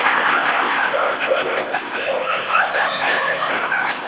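Studio audience laughing, with a few single voices standing out in the middle, dying down toward the end.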